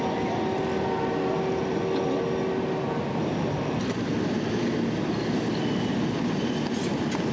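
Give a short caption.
Steady rumble of moving traffic on a city street, heard through a camcorder's built-in microphone.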